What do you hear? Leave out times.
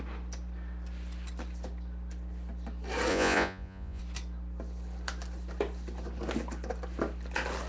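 Plastic wrap being torn off a sealed trading-card box and crinkled.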